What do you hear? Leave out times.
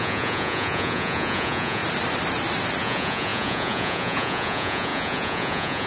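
Torrential rain pouring down in a steady, even hiss, very strong rain, like water from a bucket.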